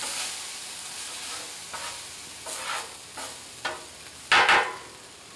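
Black beans sizzling on a Blackstone flat-top griddle while a metal utensil presses and scrapes them against the steel to make refried beans, with several short scrapes and a louder metal sound about four seconds in.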